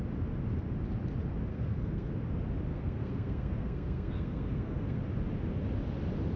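Steady wind buffeting the camera microphone, a low rumbling rush, with ocean surf washing on the beach beneath it.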